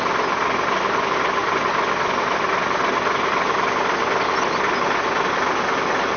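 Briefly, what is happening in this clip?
A steady engine hum that holds the same level and pitch throughout, like a motor idling.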